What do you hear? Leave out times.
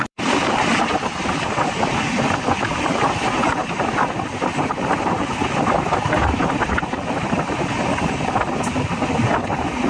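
Passenger train running at speed, with wind rushing over the microphone and a steady rattle of rail noise.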